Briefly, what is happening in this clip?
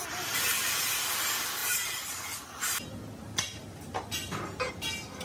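Workshop noise.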